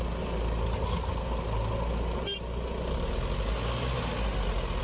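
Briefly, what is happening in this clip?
Heavy diesel engines running, first a JCB 3DX backhoe loader working its digging arm with a steady low drone and several sharp knocks.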